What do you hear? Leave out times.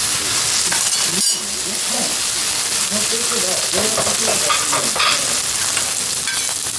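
Wagyu sirloin steak and garlic slices sizzling on a steel teppanyaki griddle.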